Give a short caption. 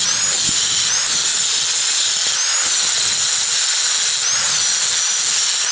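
Electric angle grinder grinding into the steel end of a motorcycle muffler to cut away the old strainer.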